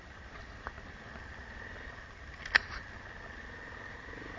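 Enduro motorcycle engine running steadily under a slow ride through snow, heard low and muffled. A single sharp click comes just under three seconds in.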